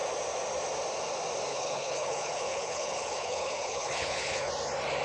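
Steady hiss of static from a handheld ham radio's speaker, its squelch open with no voice signal coming through from the ISS.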